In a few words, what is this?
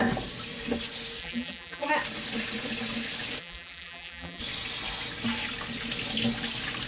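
running water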